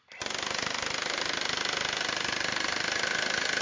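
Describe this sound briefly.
Milwaukee 1-inch D-handle cordless impact wrench hammering at full power against a bolt on a torque tester.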